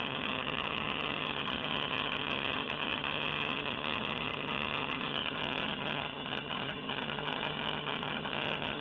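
Hand-held gas torch flame blowing steadily on hot glass to spot-heat a glass sculpture: a loud, even rush that cuts off suddenly at the end.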